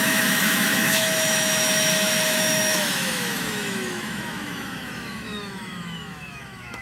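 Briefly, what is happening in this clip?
Electrolux Easybox Plus canister vacuum cleaner switched on.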